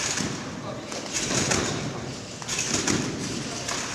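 Trampoline bed and springs rebounding under a bouncing gymnast: a burst of rushing, creaking spring noise with each bounce, three times about a second and a half apart.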